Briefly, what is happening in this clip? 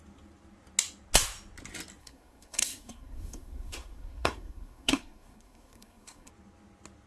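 Scattered clicks and knocks from handling an INGCO 3-in-1 manual staple gun and its clear plastic blister packaging.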